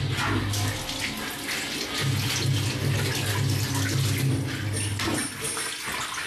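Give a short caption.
Kitchen tap running into a steel sink, water splashing as raw chicken fillets are rinsed, with a low hum that comes and goes.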